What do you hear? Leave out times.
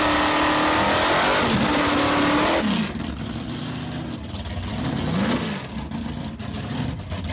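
Big-block Chevy V8 in a Monte Carlo drag car idling.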